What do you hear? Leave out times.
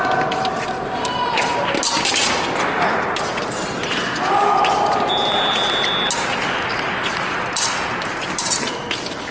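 Épée bout sounds in a large echoing hall: repeated sharp clicks and clatters of blades and feet on the metal piste, with short high beeps now and then.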